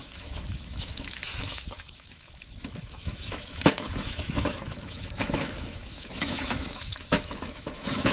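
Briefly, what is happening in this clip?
Chicharrones frying in lard and a little oil in a large pot. The fat sizzles steadily, with sharp crackles now and then, as a wooden paddle stirs the pieces.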